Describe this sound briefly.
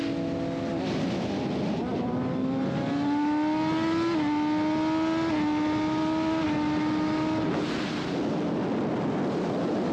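BMW S1000RR inline-four sportbike engine under hard acceleration, its pitch climbing and dropping back at each upshift, over a constant rush of wind.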